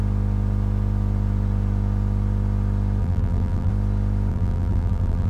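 Steady electrical mains hum with its overtones, a constant low buzz picked up by the recording setup.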